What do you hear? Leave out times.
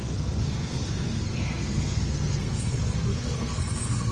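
Steady low background rumble.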